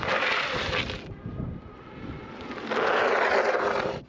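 Ride1Up Revv 1 e-bike's fat tires skidding on asphalt under hard braking from its four-piston hydraulic disc brakes. There are two hissing skids of about a second each, the second near the end.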